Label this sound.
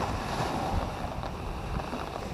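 wind and waves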